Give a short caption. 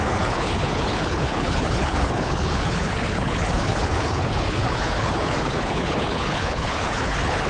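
Bow wave of a moving boat rushing and splashing along the hull in a steady, even wash, with wind buffeting the microphone.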